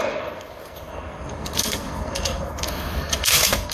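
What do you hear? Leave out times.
Shotgun firing during an IPSC shotgun stage: about a dozen shots in quick strings, each with an echoing tail. There is a first rapid string of about nine shots, a lone shot later.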